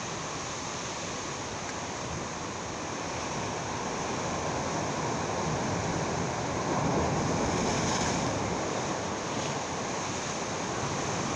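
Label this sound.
ocean surf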